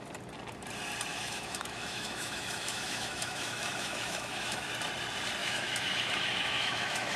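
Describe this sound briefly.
Manual push reel mower whirring as its spinning blades cut grass, stopping and starting several times as it is pushed in passes.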